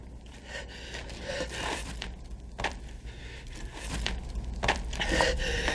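A man breathing hard, the breaths getting louder toward the end, with a few faint clicks.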